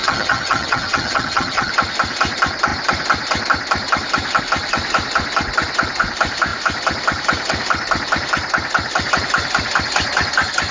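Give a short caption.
Allgaier R22 tractor's single-cylinder air-cooled diesel running steadily at idle, an even, regular chug.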